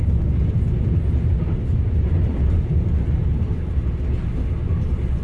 Zugansage Bern mit Weiterfahren
Zugansage für Weiterfahrten